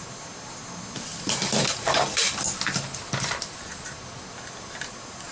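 A short flurry of small clicks and scrapes from about one and a half seconds in, lasting about two seconds: hands handling metal hand tools and a laptop motherboard on the bench.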